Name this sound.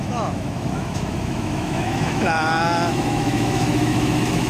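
truck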